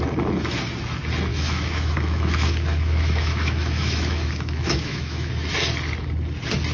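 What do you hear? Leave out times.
Rubber-gloved hands squeezing and working a sponge in a basin of foamy detergent-and-bleach water: wet squelching and sloshing with frequent short slaps. A steady low hum runs underneath.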